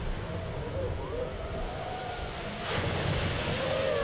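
Rushing wash of water spray from a log flume boat's splashdown, growing louder about three seconds in as the wave sweeps over the onlookers. People shriek and yell through it.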